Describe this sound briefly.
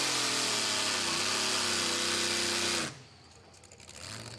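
Supercharged engine of a two-wheel-drive Chevrolet pulling truck running at full throttle while dragging a weight-transfer sled.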